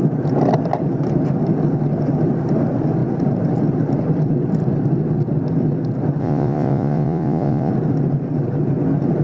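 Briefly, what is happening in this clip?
Steady low rumble of a road bicycle climbing in a pack of racers, heard through a bike-mounted camera: tyre, drivetrain and wind noise.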